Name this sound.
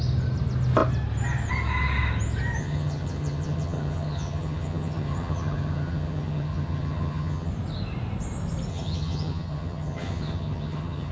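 kitchen knife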